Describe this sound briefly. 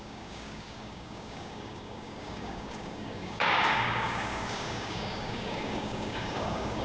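An audience applauding in a large hall. The clapping swells just after a name is called, fades out.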